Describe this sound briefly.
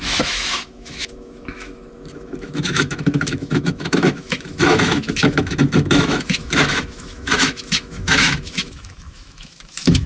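RIDGID cordless drill spinning a RIDGID PowerSpin+ drain snake's cable into a clogged drain pipe.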